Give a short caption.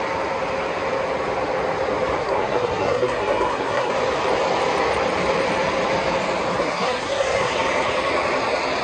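Three-rail O gauge model train running on its track.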